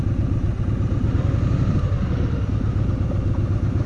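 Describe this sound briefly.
Kawasaki VN2000 V-twin motorcycle engine running steadily while the bike is ridden.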